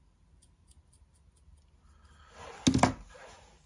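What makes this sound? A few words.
pottery tool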